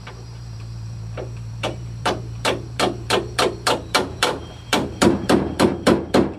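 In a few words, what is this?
hammer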